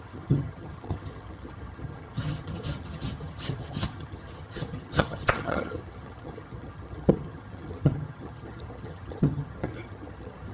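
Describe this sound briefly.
Scattered knocks and clatter of kitchen work, some single and a few in quick clusters, at uneven intervals.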